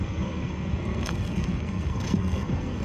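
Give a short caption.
Steady low rumble of a car driving slowly over a rough gravel road, heard from inside the cabin, with scattered light clicks and rattles.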